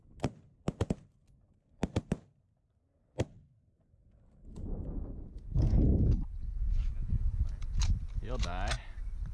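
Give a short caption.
A volley of shotgun shots from several hunters.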